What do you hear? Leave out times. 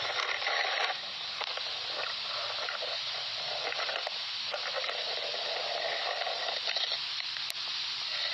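Uneven sloshing and rustling noise of someone wading through shallow water at night, swelling and easing without any clear rhythm.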